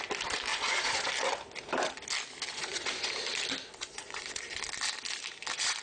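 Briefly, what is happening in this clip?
Plastic shrink wrap crinkling and tearing as a trading-card box is unwrapped and handled.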